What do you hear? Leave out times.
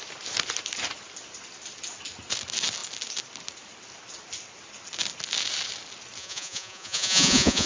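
Soft night ambience from an anime soundtrack.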